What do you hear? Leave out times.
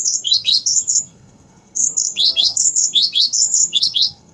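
A great tit singing.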